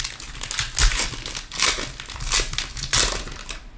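A foil trading-card pack wrapper being torn open by hand: crinkling, with four sharp rips about a second apart, growing quieter near the end.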